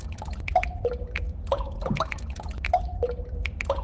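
Water drops plinking in a steady repeating pattern, a higher ringing note followed by a lower one about once a second, among scattered small ticks and clicks over a low hum.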